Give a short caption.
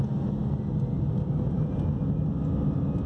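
Airbus A319-100 jet engines heard from inside the cabin over the wing, running at take-off thrust as the airliner rolls down the runway.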